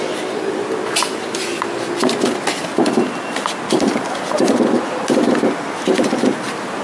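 Irregular knocks and light rattles from the closed tailgate of a 2005 Ford Focus being handled, about a dozen over several seconds, the loudest about two seconds in.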